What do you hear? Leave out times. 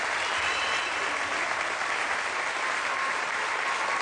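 Large audience applauding steadily, with scattered voices calling out and cheering over the clapping.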